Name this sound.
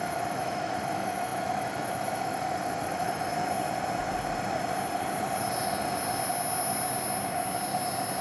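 model jet turbine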